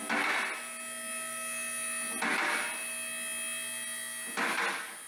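Two-post car lift's electric hydraulic pump motor running with a steady hum as it raises the car, with three loud clacks about two seconds apart as the lift's safety locks catch.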